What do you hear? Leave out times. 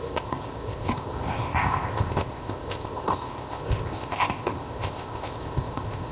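Tennis ball being struck by a racket and bouncing on a hard court: a string of sharp pops at uneven intervals, with footsteps on the court between them.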